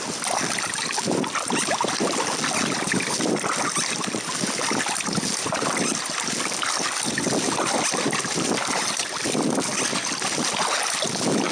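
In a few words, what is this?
kayak paddle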